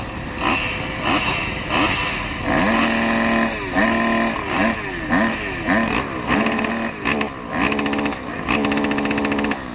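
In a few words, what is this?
motorcycle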